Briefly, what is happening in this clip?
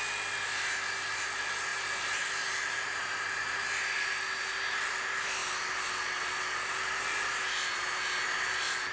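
Electric orbital sander running steadily as its pad sands soft, not yet hardened glue squeeze-out off the face of an end-grain wood cutting board.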